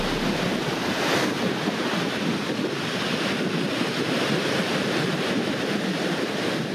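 Ocean surf washing onto the shore: a steady rush of waves.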